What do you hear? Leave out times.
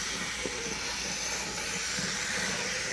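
Märklin Z-scale model train running around a track oval: a steady high whir from its tiny motor and wheels on the rails, with faint irregular clicks.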